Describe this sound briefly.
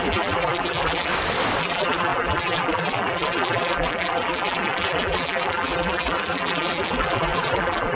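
River water flowing: a steady, even rush.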